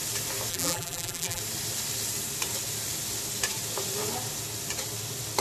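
Freshly added sliced onions sizzling in oil in a nonstick kadai, stirred with a spatula, with a few sharp taps and scrapes of the spatula against the pan. This is the start of frying the onions down until they brown.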